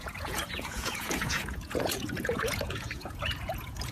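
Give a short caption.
Pond water splashing and trickling around a golden retriever moving under a wooden pier.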